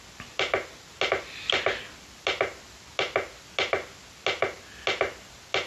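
Small plastic push-button on a Capello CR-22 alarm clock radio pressed over and over, a short double click (press and release) about every two-thirds of a second, stepping the alarm hour forward.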